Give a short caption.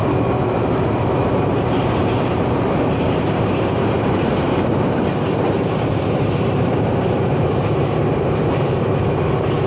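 Diesel-electric freight locomotives passing at close range under power: a loud, steady engine drone that does not let up.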